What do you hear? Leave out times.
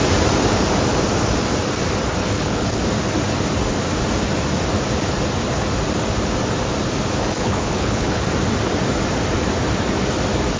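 Hot air balloon's twin propane burner firing.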